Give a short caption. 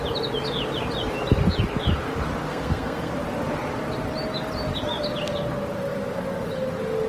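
Outdoor civil-defense warning siren (a tornado siren) wailing.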